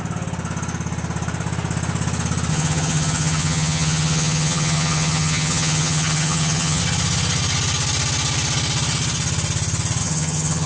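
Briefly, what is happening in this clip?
Freshly rebuilt Kohler Command CH16S engine on a Cub Cadet 2166 garden tractor running while it warms up after a cold start, as the tractor is driven.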